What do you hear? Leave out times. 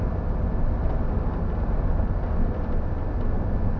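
Scania tour bus heard from the driver's cab while driving slowly: a steady low engine rumble with road noise, and a couple of faint brief ticks.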